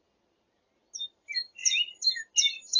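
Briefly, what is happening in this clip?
Eurasian penduline tits calling at their hanging nest.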